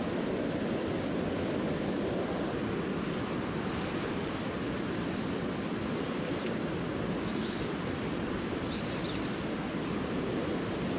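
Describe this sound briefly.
Steady rushing of a fast river current swirling past rocks, with some wind rumble on the microphone.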